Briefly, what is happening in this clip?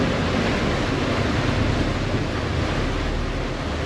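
Passenger ferry under way: a steady low engine drone under the rush of water along the hull and wind on the microphone, with a faint steady whine above the drone.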